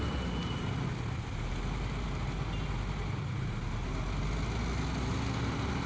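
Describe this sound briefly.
KTM Duke 390 single-cylinder motorcycle engine running steadily at low speed through floodwater, close behind a bus whose diesel engine is running, with water churning around the wheels.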